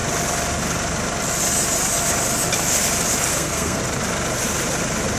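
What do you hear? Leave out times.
Boat motor running steadily with wind noise on the open water.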